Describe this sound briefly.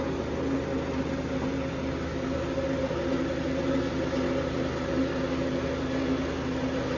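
Large band sawmill running with a steady low hum.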